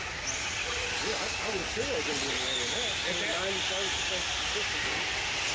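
A pack of 1/10-scale short course RC trucks racing on a dirt track, making a steady hiss with pitches that waver up and down.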